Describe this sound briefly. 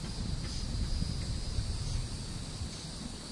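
Steady high-pitched drone of insects in the summer vegetation.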